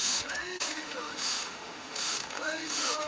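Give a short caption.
Hand chain hoist on a pole-raising tripod being worked.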